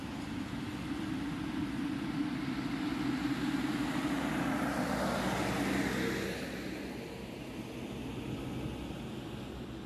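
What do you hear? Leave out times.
Diesel farm tractors driving past one after another on a tarmac road, each engine growing louder as it approaches and fading as it goes away, with tyre noise.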